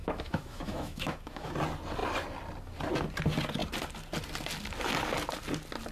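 Graphics-card box being unpacked: cardboard handled and plastic bubble-wrap packaging crinkling and rustling, with many irregular small clicks and crackles.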